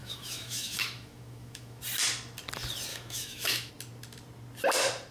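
A toddler making short breathy puffs and hisses with his mouth, four of them about a second apart, the last one the loudest.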